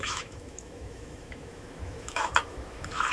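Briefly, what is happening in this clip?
A spoon turning chicken drumsticks in a thick yogurt marinade in a plastic bowl: a few soft wet squelches.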